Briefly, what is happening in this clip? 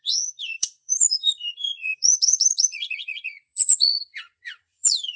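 Male hill blue flycatcher (tledekan) singing: a fast, nearly unbroken run of high whistled notes and short trills, many of them falling in pitch.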